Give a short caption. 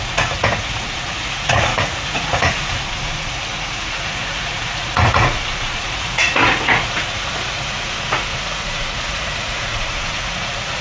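Bean sprouts sizzling steadily as they stir-fry in a hot nonstick wok.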